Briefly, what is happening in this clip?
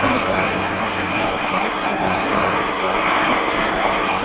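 Steady wind noise on the microphone mixed with the wash of lake water.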